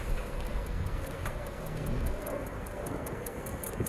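A sport motorcycle's engine idling with a low rumble that eases off after about two and a half seconds. A fast, steady ticking sounds over it, about five ticks a second.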